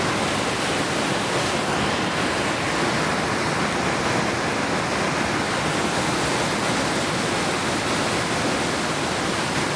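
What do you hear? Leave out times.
Creek rapids rushing: a steady, unbroken wash of whitewater tumbling over rocks.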